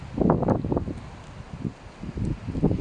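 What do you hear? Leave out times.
Snowstorm wind gusting against a mobile phone's microphone in uneven rumbling surges.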